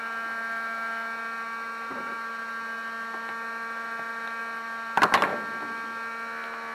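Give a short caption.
Heat gun running with a steady fan-motor whine and rush of air, used to warm and soften the vinyl seat cover so it can be stretched.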